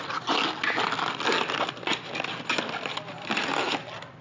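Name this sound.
packaging wrapper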